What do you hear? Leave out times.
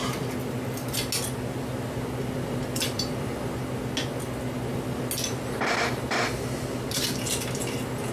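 Scattered small clicks and crinkles from tweezers and crumpled aluminium foil being handled on a circuit board.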